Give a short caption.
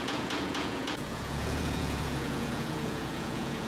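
Diesel engine of a truck-mounted crane running.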